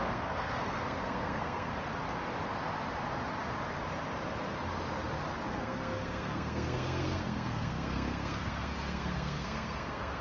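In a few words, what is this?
road traffic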